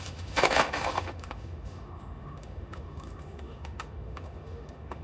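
Thin plastic bag rustling, loudest in a burst about half a second in, then quieter crinkles and a scatter of small clicks and taps as hands fumble with the bag and a makeup compact.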